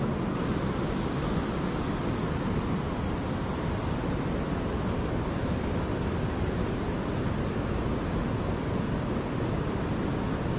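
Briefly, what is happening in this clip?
Steady rushing of water pouring over Pulteney Weir on the River Avon.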